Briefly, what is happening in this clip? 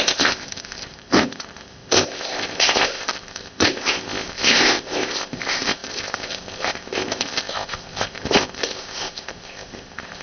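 Hands kneading and squeezing thick glossy slime: irregular sticky crackles and pops as trapped air bursts out.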